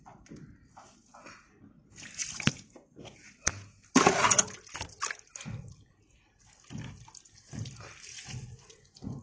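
Water poured from a plastic container onto the soil of a potted snake plant, splashing in uneven gushes, loudest about halfway through, with a few light knocks.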